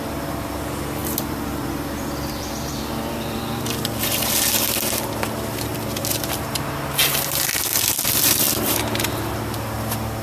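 Blue painter's tape being peeled off a freshly painted boat hull, with a ripping crackle about four seconds in and a longer, louder one about seven seconds in. A single sharp click comes about a second in.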